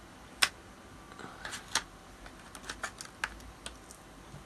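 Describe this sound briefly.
Irregular light clicks and taps of hard plastic as two Yuasa NP7-12 sealed lead-acid battery cases and their plastic connector bracket are handled and pressed together, about a dozen in all, with a little faint rustling between them.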